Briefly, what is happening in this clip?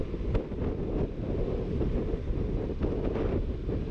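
Wind buffeting the microphone of a rider on a Honda ADV 150 scooter at road speed: a loud, steady low rush of noise.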